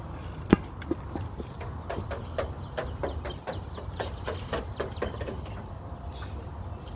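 A kid's BMX bicycle being ridden over a concrete sidewalk. There is a sharp knock about half a second in, then a run of short clattering knocks and rattles over a steady low rumble.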